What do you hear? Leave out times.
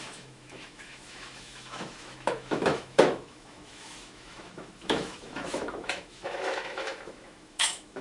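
Dried Chinese herbs and a stainless steel bowl being handled on a counter: irregular clinks, knocks and rustling scrapes.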